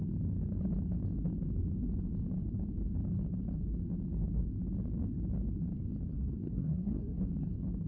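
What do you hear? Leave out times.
Cabin noise inside a Boeing 737 airliner rolling on the ground.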